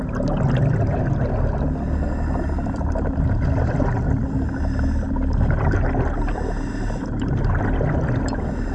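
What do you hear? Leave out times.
Commercial diver's breathing underwater.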